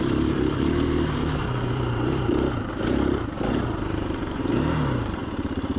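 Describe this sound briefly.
KTM 350 EXC-F dirt bike's single-cylinder four-stroke engine running under way on a trail, its revs rising and falling.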